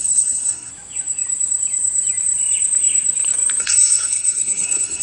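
Insects chirring in a steady high-pitched drone, with a few faint bird chirps in the middle and one short sharp chirp about four seconds in.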